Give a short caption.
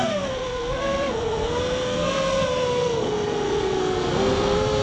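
FPV racing quadcopter's brushless motors and propellers whining, heard from its onboard camera, the pitch rising and falling with the throttle.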